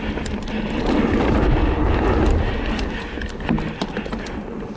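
Mountain bike riding fast over dirt singletrack, heard from the bike: wind rushing over the microphone with tyre and drivetrain rattle. A deeper rumble swells about one to two and a half seconds in, and two sharp clacks come near four seconds in.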